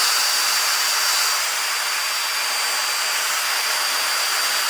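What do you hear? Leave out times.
Hot air rework gun blowing a steady hiss of air, with a faint high whistle, while heating MOSFETs on a circuit board.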